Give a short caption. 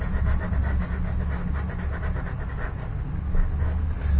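A Faber-Castell Pitt pastel pencil scratching and rubbing faintly on pastel paper, over a steady low hum.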